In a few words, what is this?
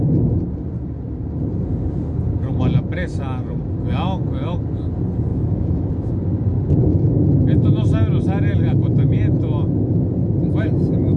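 car interior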